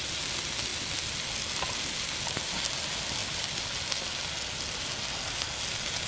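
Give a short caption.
Burger patties sizzling over an open campfire, a steady hiss with scattered small crackles. The fire is still too hot, not yet burned down to coals, so the burgers keep flaring up and burning.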